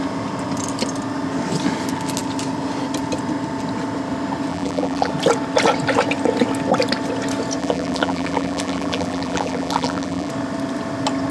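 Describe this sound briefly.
A dog's metal chain clinking and jangling in irregular clusters as the pit bull moves, with some lapping of liquid from a metal pot, over a faint steady hum.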